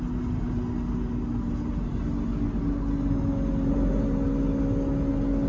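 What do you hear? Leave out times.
Lamborghini Aventador SV's V12 engine running alongside, its pitch rising and falling with the throttle, heard from inside an accompanying car over road noise.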